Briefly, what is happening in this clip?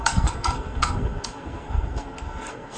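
A quick run of light metallic clicks and knocks as the aluminium vial holder of a Biospec Mini-Beadbeater-96 is handled in its clamp and the black knobs are screwed tight by hand.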